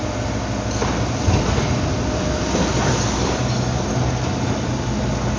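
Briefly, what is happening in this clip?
Liebherr R 924 crawler excavator's diesel engine running steadily while its arm works demolition rubble.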